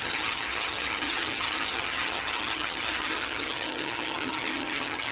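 Water running steadily into a bathtub as it fills, a continuous rushing with a steady low hum underneath.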